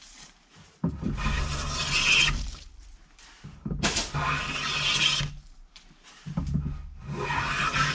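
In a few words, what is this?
drill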